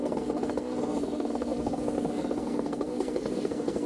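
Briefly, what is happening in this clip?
Skylift truck's engine running steadily.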